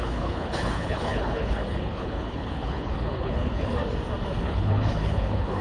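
Steady low rumble of outdoor background noise, with a brief click about half a second in.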